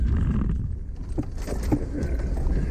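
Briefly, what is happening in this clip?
Off-road vehicle crawling slowly over a rutted dirt trail: a steady low engine rumble with frequent knocks and rattles from the body and loose gear as it jolts over the bumps.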